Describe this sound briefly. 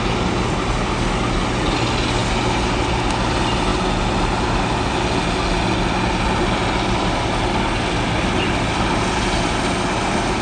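Steady low drone of heavy marine diesel engines, from the tugboat working alongside the container ship, with a constant rumble and no break.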